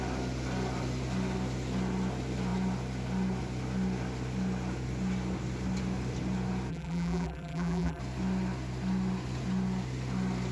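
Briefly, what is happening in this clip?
Bucket-type multi-grain thresher running.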